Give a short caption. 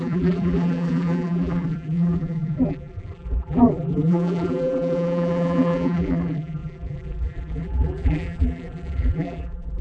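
Ski-Doo Summit 850 two-stroke snowmobile engine revving up and down again and again as the sled is driven through deep powder.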